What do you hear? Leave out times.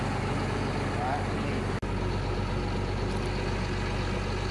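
Diesel engine of a Tigercat 635D skidder idling steadily.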